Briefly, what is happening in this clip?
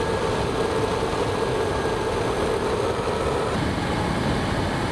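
Onboard sound of a CARF J10 RC jet in flight: the engine's steady whine.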